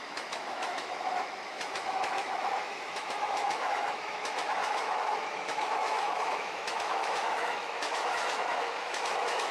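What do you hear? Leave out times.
E257 series Odoriko electric train pulling out, its wheels clattering over rail joints and points.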